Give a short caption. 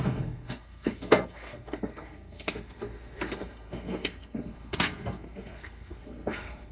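Irregular knocks and rattles of a car door and its loose inner trim panel being handled, with wrapped packages being pulled out of the door cavity.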